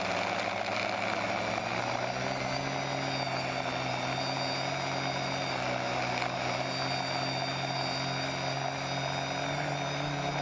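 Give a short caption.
TBS Discovery quadcopter's electric motors and propellers humming faintly as it flies, several steady tones that shift in pitch as the throttle changes.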